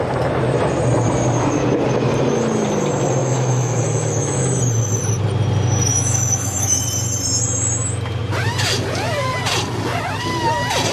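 TT Spec trophy truck's engine running as it pulls into the pit. Its pitch falls between about one and a half and four and a half seconds in as the truck slows, and then it idles steadily. From about eight and a half seconds in comes a quick run of rising-and-falling whirs from the crew's air tools as the wheels are changed.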